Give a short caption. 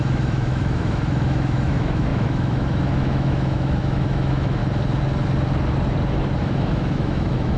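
Royal Enfield Meteor 350's single-cylinder engine running steadily while riding, heard from on the bike over a constant rush of noise.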